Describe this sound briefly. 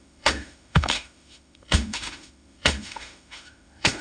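Sharp machete chopping into the thick husk of a young green coconut, trimming it away to open the top.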